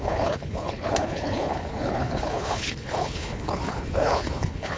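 Custard being stirred with a wooden spoon in an aluminium pot over a wood fire: soft scraping and sloshing over a steady low rumble, with scattered short crackles.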